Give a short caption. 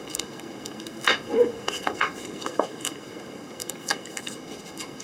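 Card stock being handled on a craft desk: scattered light clicks and rustles as a small die-cut paper label with foam adhesive pads is picked up and turned over.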